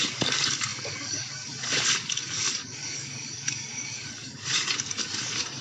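Forest ambience: short bursts of rustling hiss every couple of seconds, over a faint steady high insect drone, with a few sharp clicks.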